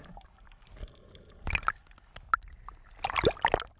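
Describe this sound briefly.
Water sloshing and gurgling against a camera held underwater, with irregular sharp knocks and clicks.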